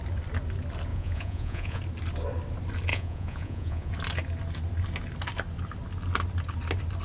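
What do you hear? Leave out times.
A Doberman chewing and biting into raw meat, with irregular wet bites and sharp jaw clicks over a steady low rumble.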